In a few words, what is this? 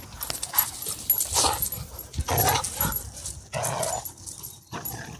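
dog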